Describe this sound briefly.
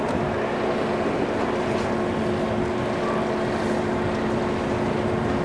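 Steady hum of ship's machinery and ventilation heard on an open deck.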